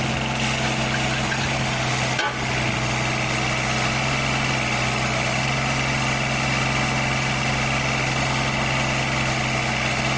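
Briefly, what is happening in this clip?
Yanmar VIO 25 mini excavator's three-cylinder 3TNV76 diesel running steadily while the boom, arm and swing are worked.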